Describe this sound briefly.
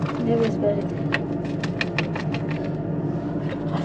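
Hand digging in loose dirt and gravel: a small hand tool and fingers scraping and raking soil, with rocks clicking and crackling at irregular moments, over a steady low hum.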